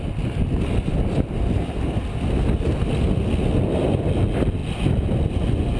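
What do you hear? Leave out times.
Wind buffeting the microphone of a camera on a road bicycle at racing speed, a loud, gusting rumble, with the riding noise of the bike pack underneath.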